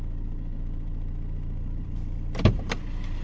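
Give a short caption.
A car engine idling steadily, heard from inside the cabin of a Fiat Grande Punto.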